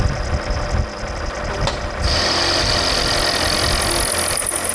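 Milling machine spindle running as an end mill cuts the cast iron of a Chevy 292 cylinder head in small passes, a steady mechanical rumble. A sharp click comes a little under two seconds in, then a high steady whine from the cut sets in.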